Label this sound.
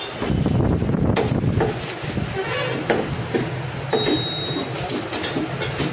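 traffic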